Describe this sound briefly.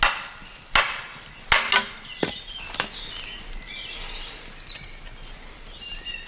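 Hard, sharp knocks and cracks as red deer antler, scorched brittle, is struck to break it.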